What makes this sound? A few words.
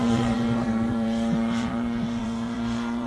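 model airplane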